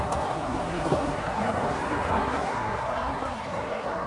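Steady traffic noise from a busy multi-lane road, cars and trucks passing, with a low rumble of wind on the microphone.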